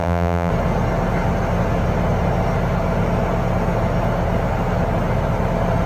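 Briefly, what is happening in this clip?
Diesel engine of a Liebherr LTM1230-5.1 mobile crane running steadily with a low hum.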